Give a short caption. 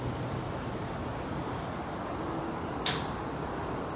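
MTR East Rail line electric train pulling away from the platform, its steady running noise heard as it leaves.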